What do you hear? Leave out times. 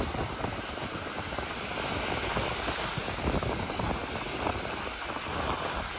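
Wind buffeting the microphone over the steady wash of ocean surf.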